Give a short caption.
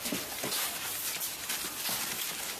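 Hands-on cleaning and handling noise: rustling, scraping and light clicks.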